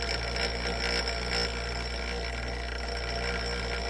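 Bench grinder's stone wheel grinding a chamfer on the back edge of a Buell/XL cam lobe: a loud, steady high-pitched ringing grind over the grinder motor's hum, a little uneven in the first two seconds as the lobe is rocked back and forth against the wheel.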